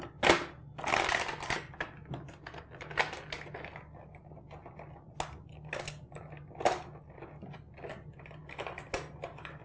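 Plastic toy packaging and a plastic toy handled and unwrapped by hand: irregular crackles and clicks, the loudest about half a second in and a cluster around one and a half seconds in.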